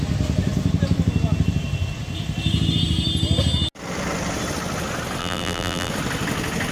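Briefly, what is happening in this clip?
Busy street noise.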